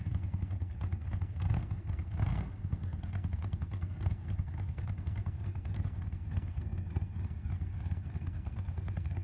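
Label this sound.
race car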